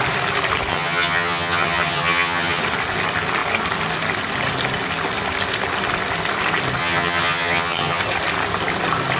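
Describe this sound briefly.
Bottle gourd and fish curry simmering and bubbling in a pan while a wooden spatula works through it, breaking up the fish pieces, with a few soft taps of the spatula against the pan.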